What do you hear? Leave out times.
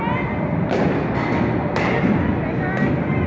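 Indoor batting-cage hubbub.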